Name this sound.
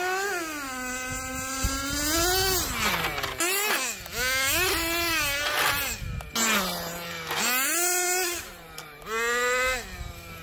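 RC car engine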